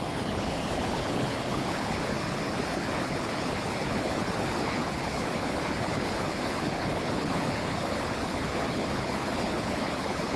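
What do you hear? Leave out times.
Muddy floodwater rushing down a rocky wadi bed, a steady, unbroken rushing noise: the river in spate after heavy rain.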